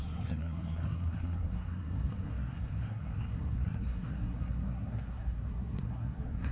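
Steady low wind rumble buffeting the microphone on open water, with a few sharp clicks near the end.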